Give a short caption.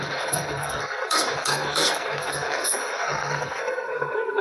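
A slotted steel spoon scraping and clinking against a steel kadhai as wet leafy greens are stirred, over a steady sizzle of the greens cooking in their released water. Stirring comes in clusters of quick scrapes and clinks.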